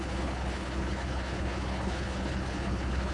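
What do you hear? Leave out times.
Heavy truck diesel engine running loud and steady at constant revs, with a deep hum.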